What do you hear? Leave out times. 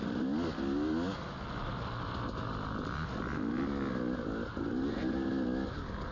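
Off-road motorcycle engine revving in repeated bursts, its pitch rising and falling with the throttle.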